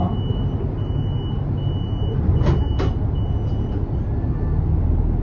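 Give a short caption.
An Alexander Dennis Enviro500 Euro 5 double-decker bus heard from its lower deck, with the diesel engine pulling the bus up to speed.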